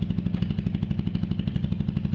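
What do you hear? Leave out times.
Toro Wheel Horse 1232XL ride-on mower's engine running steadily with its exhaust pipe missing, so it is really loud, unmuffled and sounds dreadful, while the mower is driven back and forth.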